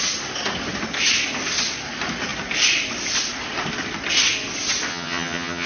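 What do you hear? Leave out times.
Heidelberg Cylinder SBG die-cutting machine running.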